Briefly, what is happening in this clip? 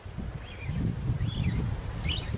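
A bird giving four short, high chirping calls over a low, uneven rumbling on the microphone.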